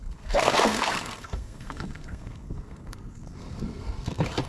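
Wind buffeting the microphone and rustling handling noise as a fishing line is pulled in by hand over the side of a kayak, with a loud rushing burst about a second in and more scuffs near the end.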